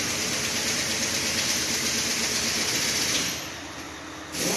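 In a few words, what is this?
engine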